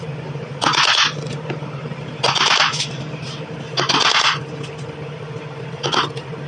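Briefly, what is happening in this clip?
Chisel edge drawn and pressed along a marked line across a wooden plane body, scoring the wood.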